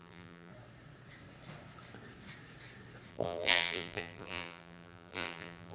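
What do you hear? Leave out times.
Stifled human laughter: sharp breathy bursts through the nose and mouth.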